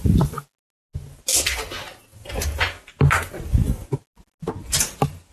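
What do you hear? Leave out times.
Footsteps on rubble and loose boards.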